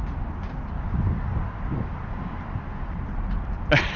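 Steady outdoor background noise in a parking lot: a low rumble with a faint hiss and no distinct events.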